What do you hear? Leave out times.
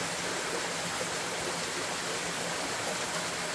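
Steady rushing of a rocky forest stream.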